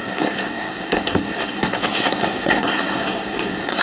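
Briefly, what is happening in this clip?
Small cardboard box handled and opened by hand, its flap pulled open and the inner tray slid out, giving irregular light clicks, taps and scrapes.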